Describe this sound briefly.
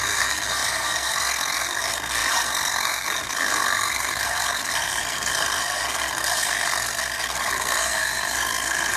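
A large DeWalt angle grinder grinding a steel pipeline joint, a steady high whine over a gritty grinding noise.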